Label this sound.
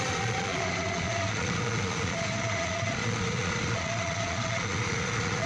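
level crossing alarm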